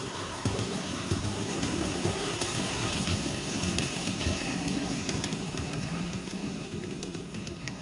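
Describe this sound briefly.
Model train running on its track close by.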